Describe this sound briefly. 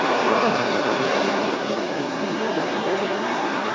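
A field of Pure Stock dirt-track race cars running laps together, a steady wash of engine noise that swells and fades as the pack passes and moves around the oval.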